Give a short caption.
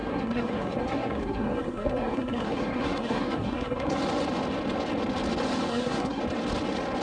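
A motor launch's engine running steadily under a broad rushing noise.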